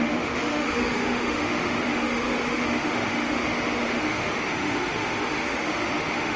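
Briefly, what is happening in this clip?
Crawler-mounted auger drilling rig running, its motor-driven spiral auger boring into soil: a steady mechanical drone with a hum.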